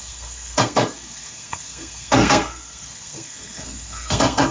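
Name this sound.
kitchen utensils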